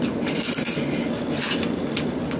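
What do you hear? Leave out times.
Light metallic clicks and fabric handling as straight pins are pushed through bias binding along a metal-toothed zipper.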